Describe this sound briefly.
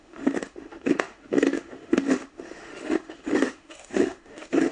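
A slab of matcha-powdered ice being bitten and chewed up close.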